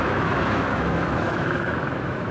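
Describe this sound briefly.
Garbage truck engine running steadily at idle.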